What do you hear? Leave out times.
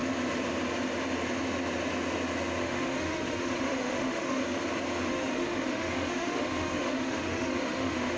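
Maxxi Bimo 102 combine harvester's engine running steadily under load as the tracked machine crawls up the ramps onto a flatbed truck.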